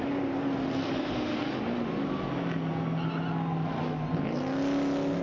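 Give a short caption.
Stadium Super Trucks race truck engines revving and shifting through a corner and passing, their pitch rising and falling over and over.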